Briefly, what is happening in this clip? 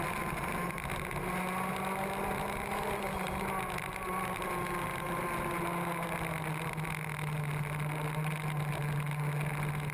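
Racing go-kart engine running at race speed.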